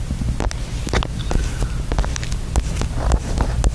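Steady low hum of an airliner cabin, with irregular sharp clicks and taps scattered through it, about one every quarter to half second.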